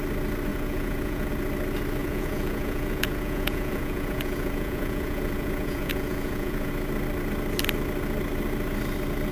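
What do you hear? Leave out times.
Mercedes-Benz Citaro Facelift city bus engine idling steadily at a stop, with a constant hum over the engine's rumble and a few short clicks.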